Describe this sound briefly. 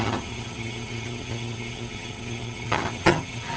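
Powered-up GE 212 tube radio giving a steady mains hum with no station tuned. A few handling clicks and knocks sound over it.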